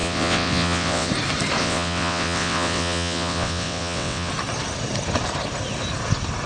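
Hooves of plough cows plodding over field soil: irregular soft knocks over a steady outdoor hiss, with one sharper knock near the end.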